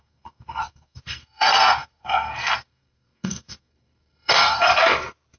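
Intermittent clattering and clinking of a child's toys being played with, in a run of separate bursts about half a second long.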